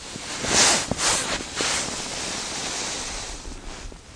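Rustling of a padded winter jacket and gloves as the hands move: a few short swishes about half a second in, then a longer, softer rustle that fades near the end.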